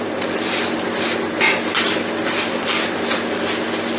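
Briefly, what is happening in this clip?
Crumbly brown-sugar and breadcrumb filling being scooped by hand from a plastic container: light rustling with a few sharp ticks and taps against the container, over a faint steady hum.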